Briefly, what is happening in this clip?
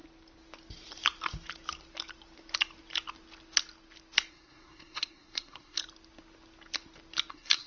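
Mouth sounds of a person eating Cherry Jubilee ice cream off a small plastic spoon.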